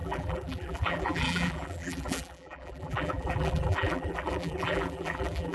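1908 Sta-Rite 4.5 hp single-cylinder stationary gas engine running slowly, ticking and knocking about twice a second, with a louder puff and a sharp crack between about one and a half and two and a half seconds in. It has not run for months, was just restarted after the head was pulled and the muffler changed, and is loosening up and running a little better.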